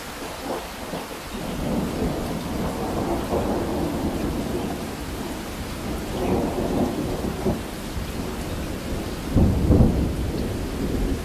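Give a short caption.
Steady rain falling on a window.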